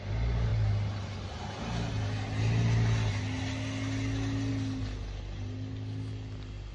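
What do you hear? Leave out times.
Cupra Ateca 2.0 TSI four-cylinder petrol engine running as the SUV drives past slowly.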